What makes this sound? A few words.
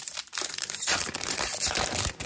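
card pack wrapper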